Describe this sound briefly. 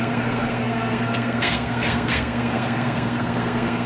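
A steady machine hum with scattered clicks and knocks as parts of a vending machine are handled.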